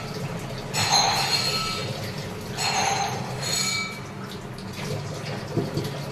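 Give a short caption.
A stainless-steel vessel clinking and ringing as it is handled.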